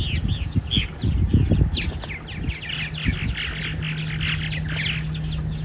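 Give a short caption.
Small birds chirping rapidly and continually over a steady low hum.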